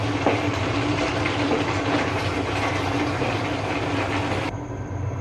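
Chicken in spice paste sizzling steadily in hot oil in a nonstick kadai, the masala being roasted on high flame once the yogurt's water has cooked off. The sizzle drops away abruptly near the end.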